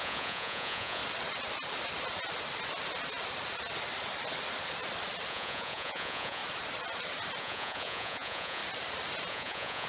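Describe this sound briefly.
Steam locomotive 46100 'Royal Scot' blowing off steam low at the front, near the cylinders.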